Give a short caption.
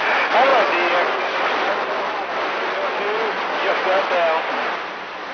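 Voices of other CB operators coming in over a CB radio's speaker, too unclear for the words to be made out.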